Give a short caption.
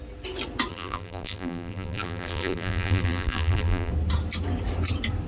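Close-up eating sounds: chewing, with frequent sharp clicks and taps of a metal spoon and chopsticks against a china bowl, over a steady low hum.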